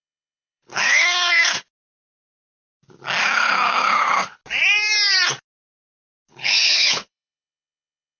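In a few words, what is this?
cat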